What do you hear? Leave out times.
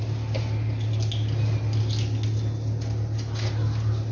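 Garlic being crushed in a metal garlic press.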